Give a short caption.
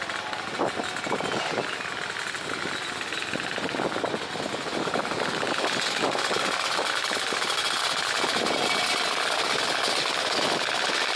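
Twin-engine jet airliner landing.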